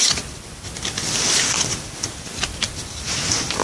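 Football trading cards handled and slid against one another: a faint papery rustle with a few soft clicks scattered through.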